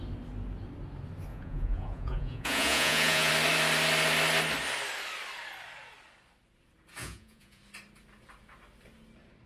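A corded electric drill bores into the wall for about two seconds, then its motor winds down with a falling whine after the trigger is let go. A single knock follows.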